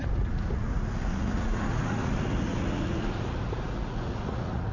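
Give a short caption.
Road traffic noise.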